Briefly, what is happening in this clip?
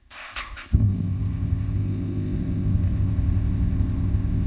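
Scattered faint clicks and knocks.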